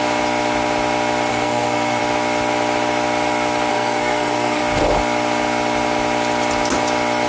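Fluorescent desk lamp buzzing: a steady electrical hum with many overtones that starts abruptly. Two small knocks come in the second half.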